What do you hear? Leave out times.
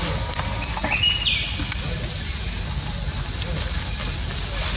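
Dry leaf litter crackling and rustling in scattered short clicks as monkeys scuffle on it, over a steady high insect drone.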